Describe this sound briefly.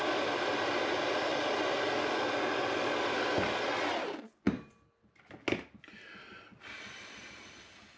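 A gas blowtorch flame burning steadily and loudly as copper pipe fittings are soldered.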